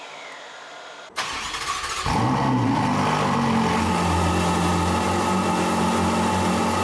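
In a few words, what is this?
car engine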